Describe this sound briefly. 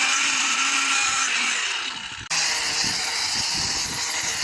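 Handheld rotary tool with a burr bit revving in short bursts against the wood, its pitch rising and falling.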